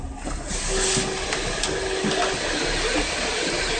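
3D printers running a print: the stepper motors give short, steady whining tones a couple of times over a constant hiss of fans.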